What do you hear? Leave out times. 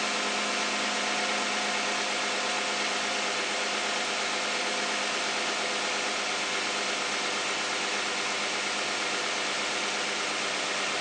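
Toyota 2GR-FE 3.5-litre V6 with 152,000 miles, in a 2010 Camry, idling steadily shortly after a cold start.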